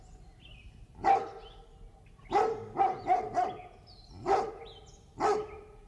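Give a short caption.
A dog barking repeatedly, in single barks and quick runs of two to four.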